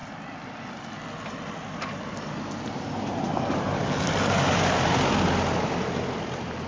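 A motor vehicle passing close by on the road: its engine and tyre noise swell, peak about five seconds in, then fade away.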